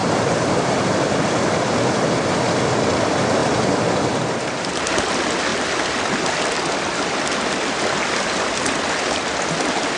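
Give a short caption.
Rushing water of a partly frozen stream tumbling beneath ice and icicles.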